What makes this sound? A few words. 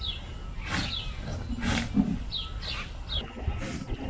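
scythe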